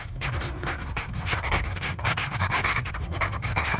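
Pencil writing on paper: quick scratchy strokes, with a few longer drawn-out strokes in the second half.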